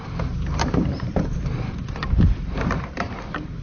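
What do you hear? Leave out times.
Irregular knocks, clicks and thumps of handling, over a low rumble.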